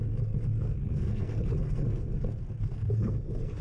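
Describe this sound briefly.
Mountain bike rolling fast down a dirt forest trail: a steady rumble of tyres and wind on the action camera's microphone, with frequent sharp clicks and rattles as the bike goes over roots and rocks.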